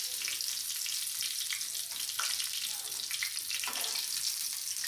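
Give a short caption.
Brinjal halves coated in spice paste sizzling steadily in hot mustard oil in a metal frying pan, with a few light scrapes and taps of a spatula against the pan as the pieces are turned.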